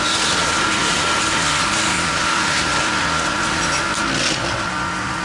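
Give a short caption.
Pressure washer's engine running steadily.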